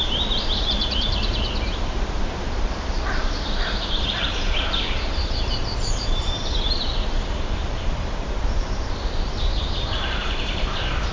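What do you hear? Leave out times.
Wild songbirds singing.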